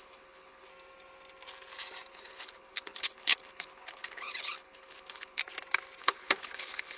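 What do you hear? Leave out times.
Unpacking a long cardboard shipping box by hand: cardboard scraping and knocking, and plastic wrapping crinkling and rustling in irregular bursts, over a steady faint hum.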